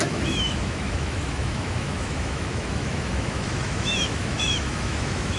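Outdoor wind rumbling on the microphone, with a small bird's short chirps a few times and a single sharp click shortly after the start.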